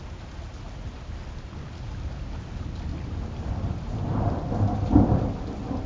Soundscapes > Nature
Thunderstorm, Provence, France. 3
Recording of a thunderstorm in rural Provence, France in april 2025. The is third of three perspectives. In this one there is medium focus on raindrops. Recorded on 29th April 2025. Recorded using Sennheiser MKH 8040s in ORTF arrangement.